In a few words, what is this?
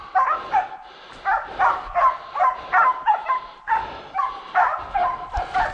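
dog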